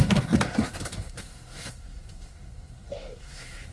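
A dog leaping up and hitting a person in the stomach: a sudden heavy thump at the start, followed by about a second and a half of scuffling and clicks as it lands.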